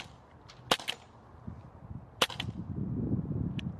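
T4E .43-calibre CO2 training pistol fired several times: three sharp shots within about two and a half seconds, each followed closely by a second snap, then two fainter clicks near the end.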